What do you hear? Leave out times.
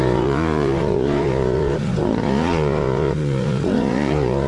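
Single-cylinder four-stroke engine of a Honda CRF50 pit bike with an 88cc big-bore kit and race head, at full race pace. Its pitch climbs and drops over and over as the throttle is opened and closed through the turns and straights.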